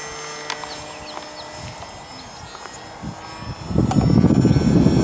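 Electric motor and propeller of a foam-board FT Simple Scout RC plane in flight, a steady high whine that fades as the plane moves off. About three and a half seconds in, a louder ragged low rushing noise sets in.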